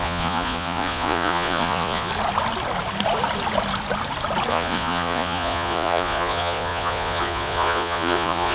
Big Creek, Indian Camp Creek Park, Foristell, Missouri, USA - Big Creek
Big Creek sings.
Missouri, United States, 30 May